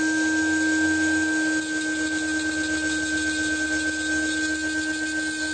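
High-speed rotary handpiece with a small burr grinding into a steel Glock 26 barrel: a steady motor whine with a fine grinding hiss as the burr removes the background metal around engraved scrollwork, leaving a stippled, jeweled texture.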